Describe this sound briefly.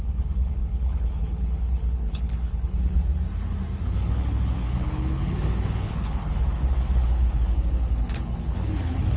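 GMC C7000 boom truck's 366 big-block V8 heard from inside the cab while driving, running smoothly with a low rumble.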